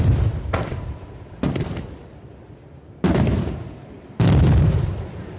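Aerial firework shells bursting in a series of about seven loud booms over six seconds, each sudden bang trailing off in a rolling rumble of echo.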